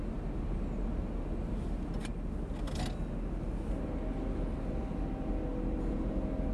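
Freight cars of a manifest train rolling past, covered hoppers and then bulkhead flatcars loaded with pipe, with a steady low rumble of steel wheels on rail. There are two sharp clicks two to three seconds in, and a faint steady whine joins after about four seconds.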